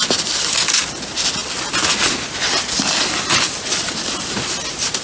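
Near-quiet room with a few faint, brief rustles of paper napkins being handled and laid down on a pile.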